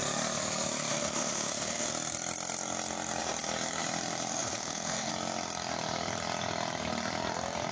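Small petrol engines of ketinting longtail racing boats running with a steady, continuous drone.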